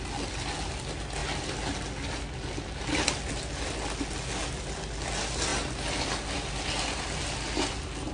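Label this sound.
plastic bag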